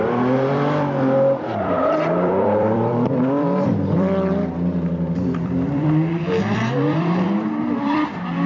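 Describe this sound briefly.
Drift cars, a BMW E36 among them, at full throttle through slides, engines revving up and down over and over.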